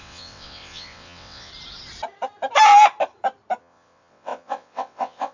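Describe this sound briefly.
A run of bird calls. First come a few loud harsh squawks.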